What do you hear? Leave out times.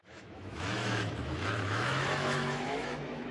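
Grave Digger monster truck's supercharged V8 revving hard, its pitch rising and falling several times as the throttle is worked.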